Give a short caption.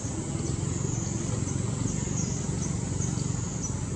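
Steady outdoor background noise: a low rumble under a constant high-pitched hiss, with faint short chirps now and then.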